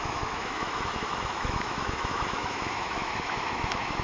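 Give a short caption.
Water falling and splashing steadily in an outdoor fountain, a constant rushing hiss.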